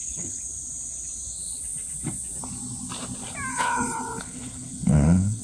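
Cat meowing with a drawn-out, falling pitch around the middle, then a shorter, louder low call about four and a half seconds in. A steady high insect buzz runs behind it.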